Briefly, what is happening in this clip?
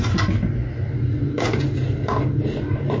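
Crumbled fresh ricotta being tipped from a bowl into a plastic blender jar: faint scattered taps and clinks of the bowl and jar.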